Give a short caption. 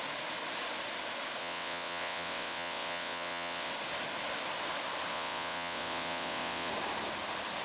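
Whitewater rapids on a small forest river rushing steadily: an unbroken hiss of churning water, with little low rumble.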